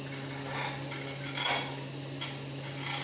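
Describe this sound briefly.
Wood lathe running with a steady low hum while a carbide-insert turning tool scrapes the spinning wood blank in short cuts.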